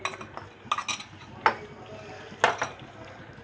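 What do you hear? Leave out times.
A metal spoon clinking against a cooking pan, about eight sharp clinks as spices and fried onions are tipped into the pan, over a low steady hum.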